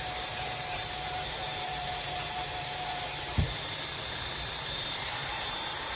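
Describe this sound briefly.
Dremel rotary tool running steadily with a small felt polishing wheel, buffing the head of a golf iron with polishing compound: a steady hiss with a thin whine.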